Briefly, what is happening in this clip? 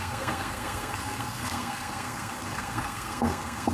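Lamb liver, onion and bell pepper sizzling and bubbling in a frying pan, with a wooden spatula stirring and a few light knocks against the pan.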